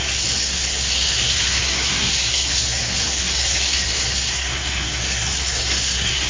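Fire hose spraying water with a steady hiss, over the steady low hum of a fire truck's engine.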